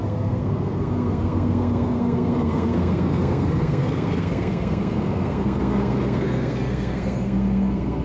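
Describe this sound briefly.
Argo Sindoro intercity train passing through the station: the diesel-electric locomotive comes by.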